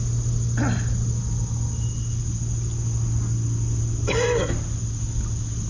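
Outdoor ambience of a steady low hum with insects droning high, broken by two short voice-like calls, a faint one about half a second in and a louder one about four seconds in.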